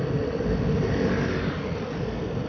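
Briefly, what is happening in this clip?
Wind rushing over a bicycle-mounted action camera's microphone while riding, mixed with tyre and road noise; a steady hum runs underneath.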